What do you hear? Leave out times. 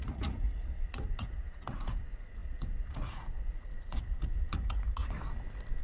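A utensil stirring moist stuffing in a stainless steel Pathfinder canteen cup, scraping and clicking irregularly against the cup's metal sides over a low steady rumble.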